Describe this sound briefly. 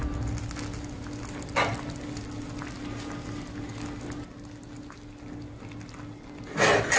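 A few sharp knocks and clicks as the slow cooker's glass lid is lifted off and set aside.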